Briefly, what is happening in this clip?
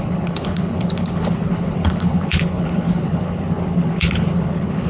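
Typing on a GEONWORKS F1-8X V2 mechanical keyboard with Sarokeys BCP switches, an aluminium plate with plate foam, lubed screw-in stabilisers and GMK Apollo keycaps.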